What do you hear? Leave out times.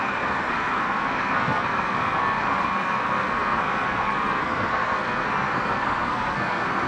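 Tobu 30000 series electric train running at steady speed, heard from inside the car: continuous rolling noise with thin steady whines from the traction equipment that fade and return at different pitches.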